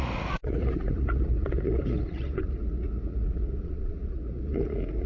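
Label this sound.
river water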